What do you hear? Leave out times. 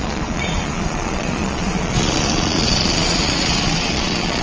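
JCB excavator running steadily at a rock face, its engine and hydraulics a constant drone.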